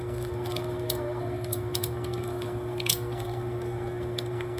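Yellow utility knife slitting packing tape and cardboard on a shipping box: scattered crackles and clicks, with one sharper click about three seconds in, over a low steady drone.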